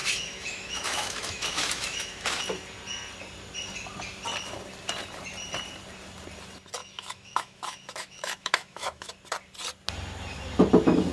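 Light clinks and taps of kitchen vessels (clay bowls, glass jars and a metal baking tin) being handled while flour is measured. Partway through comes a run of quick, evenly spaced ticks at about three to four a second, and near the end a few louder knocks.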